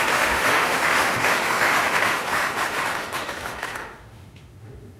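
Audience applause, dense many-handed clapping that eases slightly and then cuts off abruptly about four seconds in, leaving a quiet room with a few faint clicks.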